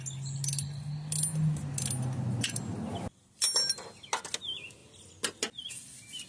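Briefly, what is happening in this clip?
Metal hand tools clinking and ringing as a ratchet and socket work loose a power steering pump's upper 14 mm mounting bolt, with many short, sharp metallic clicks.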